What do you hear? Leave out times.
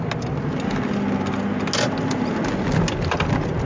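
Car engine and road noise heard from inside the cabin while driving.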